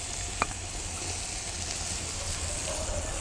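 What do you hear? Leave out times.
Flat iron steaks sizzling on a hot gas grill grate, just basted with salted butter.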